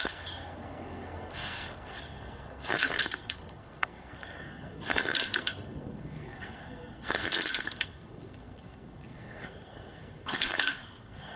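Homemade pill-bottle airsoft gun firing: five short bursts of rushing air a few seconds apart, with a couple of faint ticks between them.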